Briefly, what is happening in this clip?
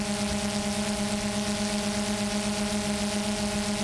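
DJI Phantom 2 quadcopter's electric motors and propellers humming steadily in flight, heard from the GoPro mounted on the drone: one low, even hum with a fast, regular pulse, over a steady hiss of air.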